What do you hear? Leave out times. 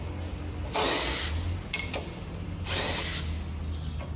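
Makita DTD149 (XDT04) 18V cordless impact driver driving screws into wooden boards.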